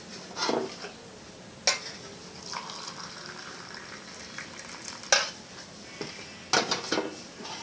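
A spoon and cup clinking while instant coffee is mixed: a few separate sharp clinks seconds apart, then a quick cluster of three near the end.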